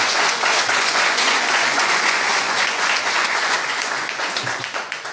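Applause: many people clapping in a steady stream of claps that dies away near the end.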